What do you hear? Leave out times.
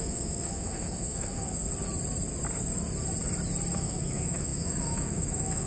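Insects droning with a steady high-pitched whine.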